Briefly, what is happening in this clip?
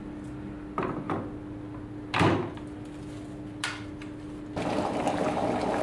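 Glass electric kettle set down on its base with a couple of light knocks and one loud clunk.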